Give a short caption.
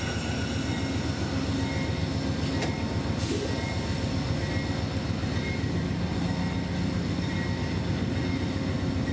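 Amtrak P42DC diesel locomotive and its passenger cars rolling past: heavy, steady engine rumble and wheels on rail.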